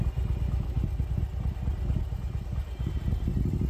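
Harley-Davidson Milwaukee-Eight 114 V-twin with an SS475 cam, running on a freshly auto-tuned Fuel Moto map while the bike is ridden. The exhaust note is uneven and pulsing at first, then settles into a steadier note about three and a half seconds in.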